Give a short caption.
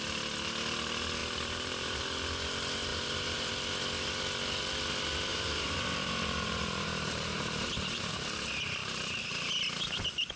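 Briggs & Stratton LO206 single-cylinder four-stroke kart engine running at racing speed, heard onboard the kart; its pitch drops as it slows for corners and climbs again on the straights, several times over.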